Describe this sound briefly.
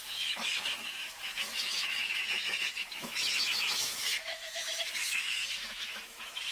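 Compressed-air blow gun hissing loudly in long blasts, blowing gasoline wash out of an automatic transmission case and its valve-body passages to dry them.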